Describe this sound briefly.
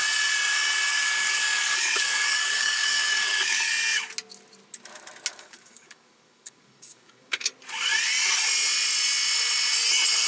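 Milling machine spindle running with a twist drill cutting into a metal bar, a steady mechanical sound with a held tone. It runs in separate stretches.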